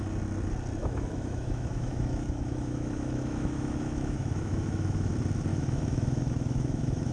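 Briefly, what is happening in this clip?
Yamaha XT250's air-cooled single-cylinder four-stroke engine running steadily under way on a dirt trail.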